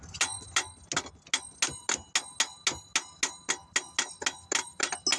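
A hammer tapping repeatedly, metal on metal, on a new alternator to drive it into its mounting bracket. The taps start about half a second in and come about four a second, each ringing briefly.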